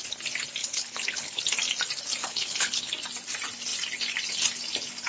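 Bread slice soaked in milk and egg frying in hot oil in a pan: a steady sizzle with many small crackling pops.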